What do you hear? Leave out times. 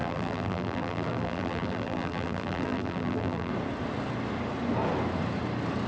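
Freight train of autorack cars rolling past.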